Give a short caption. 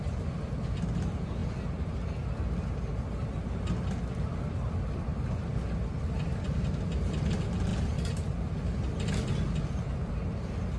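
Inside a single-deck bus driving along an open road: steady engine and road rumble.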